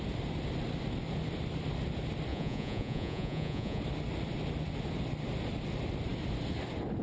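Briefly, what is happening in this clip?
Freshly rebuilt 1978 Yamaha XS400's air-cooled parallel-twin engine running at a steady cruise under heavy wind and road rush on the microphone.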